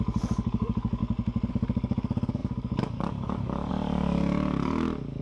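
KTM Freeride dirt bike engine idling with an even pulsing beat. About halfway through there are a few clattering knocks, then the engine pulls harder under throttle for a couple of seconds before easing back.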